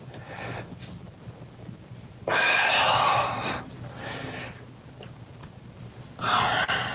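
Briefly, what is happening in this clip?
A person breathing hard from exertion.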